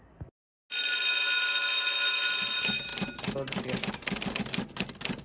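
A bell ringing loudly, a school bell marking the end of class, with a bright metallic ring of many high tones. It starts about half a second in, after a brief cut to silence, and for the last couple of seconds breaks into a rapid clatter of strikes.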